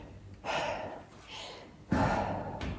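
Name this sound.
breathing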